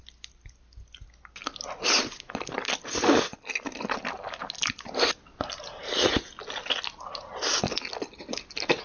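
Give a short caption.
Close-miked eating of cream-sauced noodles: slurping, chewing and wet mouth sounds in a run of loud bursts.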